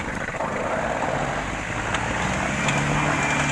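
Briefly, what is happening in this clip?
Mitsubishi Delica Space Gear van's engine running as it drives over rough, snowy off-road ground, the sound swelling and easing several times, with wind noise on the microphone.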